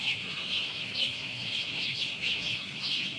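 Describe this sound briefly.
Many young domestic chicks peeping together: a dense, unbroken chorus of short, high-pitched cheeps.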